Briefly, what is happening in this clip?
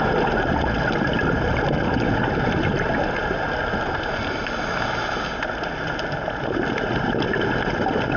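Scuba diver breathing through a regulator underwater: a short hiss on each inhale.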